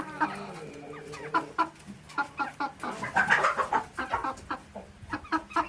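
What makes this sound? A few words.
chicken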